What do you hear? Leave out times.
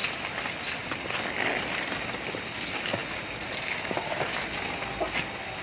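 Insects droning in one steady high-pitched tone, with scattered rustles and snaps as leaves are picked from vines.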